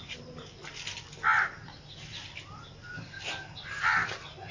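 A crow cawing: two loud, short caws about one and a half seconds in and again near the end, with fainter calls between them.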